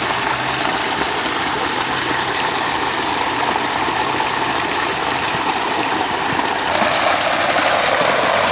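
Creek water flowing through a net trap, a steady rushing hiss. About seven seconds in it swells a little as water drains from a shrimp net into a plastic bucket.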